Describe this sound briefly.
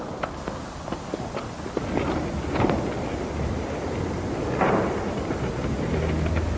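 A skateboard-style scooter with a balance pole (a Wetzer) being handled and ridden on pavement: scattered faint knocks and clacks of its board and wheels over faint steady background noise.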